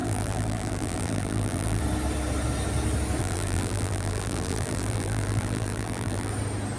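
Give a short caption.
Wright Eclipse SchoolRun school bus heard from the rear of its cabin while under way.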